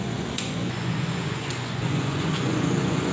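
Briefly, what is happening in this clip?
Bolts and small metal parts clinking against a metal parts tray and hand tools, a handful of sharp separate clinks.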